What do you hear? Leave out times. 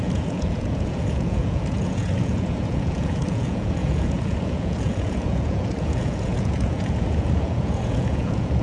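Steady low rumble of wind buffeting the microphone, mixed with bicycle tyres rolling over brick paving.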